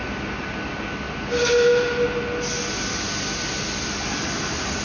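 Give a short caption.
Madrid Metro train at a platform.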